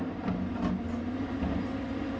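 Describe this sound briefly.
Caterpillar 320D hydraulic excavator's diesel engine and hydraulics running under load while the bucket digs around a boulder.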